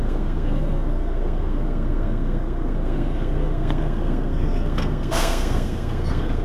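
Mercedes-Benz Citaro city bus engine idling at a standstill, a steady low running sound. A short hiss of released compressed air comes a little over four and a half seconds in, and another brief one at the very end.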